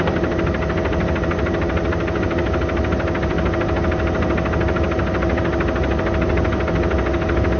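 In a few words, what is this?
aircraft engine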